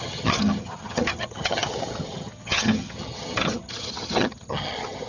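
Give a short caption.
Peavey hooks biting into and levering a large red oak log on a steel portable-sawmill bed as it is rolled: an irregular run of clicks, knocks and scrapes.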